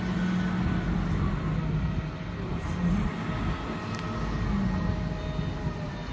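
Engine of a large 10-ton diesel forklift running steadily as it carries a shipping container on its forks, its pitch rising briefly twice. A single sharp click about two-thirds of the way through.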